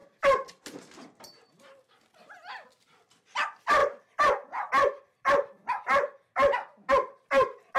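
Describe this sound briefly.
A dog barking over and over at a bird out of reach overhead, in runs of quick, loud barks broken by short pauses.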